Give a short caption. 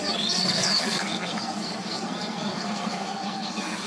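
Many small birds chirping and twittering in the bush.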